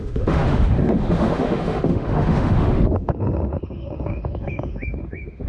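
Wind buffeting the microphone, with water sounds around the kayak. About halfway through the noise drops and a run of short, high chirps sounds, before the loud wind noise comes back near the end.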